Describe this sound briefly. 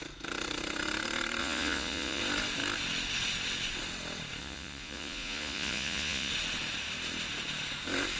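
2015 KTM 450 XC's single-cylinder four-stroke engine under way on a dirt trail, its revs rising and falling with the throttle in several surges.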